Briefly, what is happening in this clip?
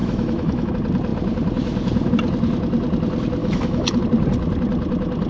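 Skiff's outboard motor idling with a steady low hum.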